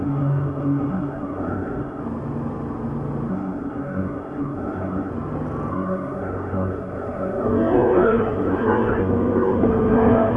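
ATV engine running steadily while riding along a trail. About seven and a half seconds in it gets a little louder and the pitch wavers and climbs as the throttle changes.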